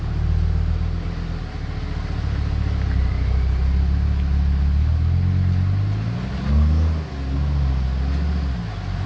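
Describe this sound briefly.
Off-road 4x4's engine running at low revs.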